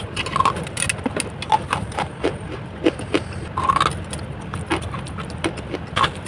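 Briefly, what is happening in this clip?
Lumps of dry white khadi clay bitten and chewed close to the microphone: irregular crisp crunches and crackles.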